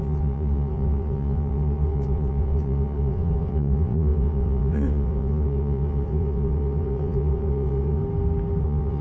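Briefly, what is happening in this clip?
Airbus A319 cabin noise heard from a window seat.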